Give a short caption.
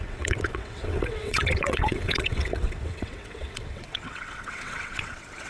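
Water splashing and sloshing around a camera held at the surface beside a swimming dog, with gurgling as the camera goes under.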